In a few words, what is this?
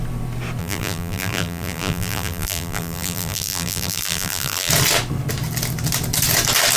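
card pack wrapper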